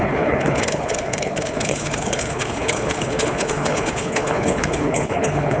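Ratchet buckle of a load-securing strap being worked by hand, giving a run of quick, irregular clicks from about half a second in until shortly before the end. Under it is a steady low engine-like hum.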